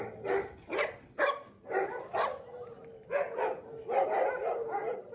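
Several kennelled dogs barking repeatedly, overlapping at about two barks a second, with a long steady whine held under the barks in the second half.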